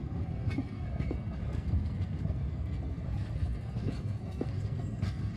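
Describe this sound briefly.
Narrow-gauge steam locomotive pulling away with a train.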